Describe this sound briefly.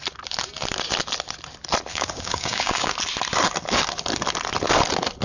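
A foil baseball-card pack wrapper being crinkled and torn open by hand.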